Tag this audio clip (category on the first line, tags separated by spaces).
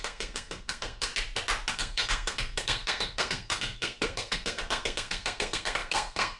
Sound effects > Human sounds and actions
Applaud Applauding Applause AV2 clap clapping FR-AV2 individual indoor NT5 person Rode solo Solo-crowd Tascam XY